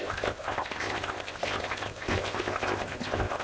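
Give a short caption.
Water splashing and lapping irregularly against the hull of a small wooden sailing dinghy under way.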